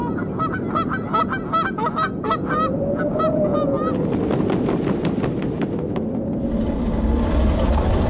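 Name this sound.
bird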